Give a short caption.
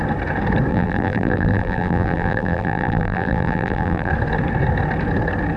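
Bicycle riding noise picked up by an action camera clamped to the handlebar with no protective housing: a steady rumble of road vibration and tyres, with wind buffeting the bare microphone.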